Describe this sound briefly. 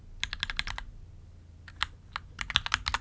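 Mechanical keyboard with Gateron Oil King v2 linear switches, typed on in quick bursts of keystrokes with short pauses between them.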